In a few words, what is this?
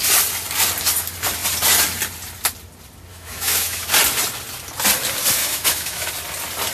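footsteps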